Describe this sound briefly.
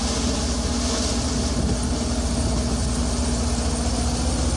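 Combine harvester running steadily while harvesting corn: the engine and threshing machinery hum, growing gradually louder as the machine comes closer.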